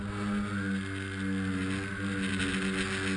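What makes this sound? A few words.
tricopter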